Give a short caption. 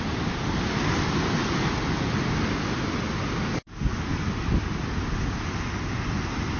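Waikato River's white-water rapids at Huka Falls rushing through a narrow rock gorge, a steady roar of water.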